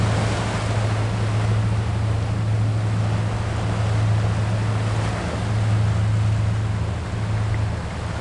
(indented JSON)
{
  "title": "富岡港, Taitung City - nearby fishing port",
  "date": "2014-09-06 09:11:00",
  "description": "Sound of the waves, At the seaside, In the nearby fishing port, The yacht's whistle, Fighter flying through\nZoom H6 XY +Rode NT4",
  "latitude": "22.79",
  "longitude": "121.19",
  "altitude": "4",
  "timezone": "Asia/Taipei"
}